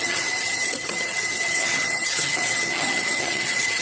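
Steady factory machinery noise: an even hiss with a constant high-pitched whine running through it, and a single sharp knock about a second in.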